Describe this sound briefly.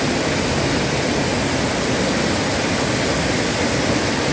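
A mountain stream's whitewater rushing over boulders: a steady, unbroken rush of water.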